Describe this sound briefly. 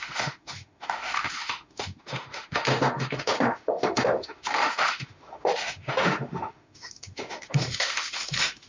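Cardboard card box flaps and foil-wrapped trading card packs crinkling and rustling in irregular bursts as hands open the box and pull out and handle the packs.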